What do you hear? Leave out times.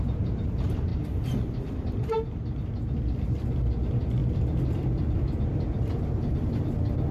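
Intercity coach under way, heard from on board: a steady engine and road rumble.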